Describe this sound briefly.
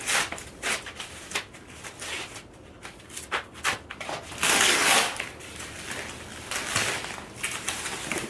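Foam packing sheets and plastic wrap being cut with scissors, torn and crumpled, in irregular bursts of crinkling and rustling.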